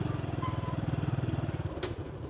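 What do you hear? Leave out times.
Small motorcycle engine running under load on a rough dirt track.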